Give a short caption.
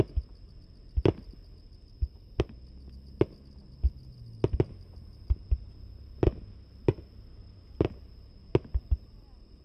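Fireworks shells bursting some 750–800 m away: a long, irregular string of sharp bangs, some in quick clusters.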